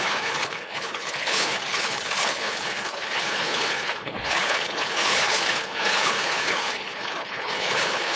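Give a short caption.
Heavy rain falling on a car's roof and windscreen, heard from inside the car as a dense, crackling patter that swells and eases.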